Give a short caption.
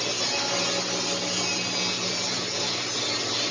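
CNC wire EDM machine cutting through a thick metal block: a steady loud hiss from the sparking wire and the water jet flushing the cut, over a low hum. The hiss eases off briefly a few times.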